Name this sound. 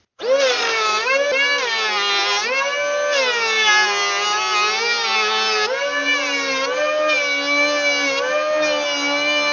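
electric planer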